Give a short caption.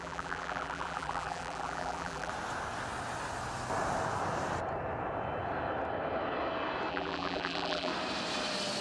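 Jet airliner noise: first a steady, distant rush of jet engines.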